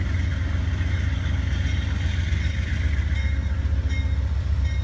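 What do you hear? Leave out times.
Amtrak Pennsylvanian's diesel locomotive pulling a passenger train out of the station beneath, with a steady low engine rumble and the clatter of wheels on rail.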